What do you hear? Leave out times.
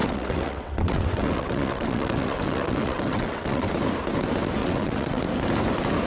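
Sustained rapid gunfire from rifles: a dense crackle of many shots.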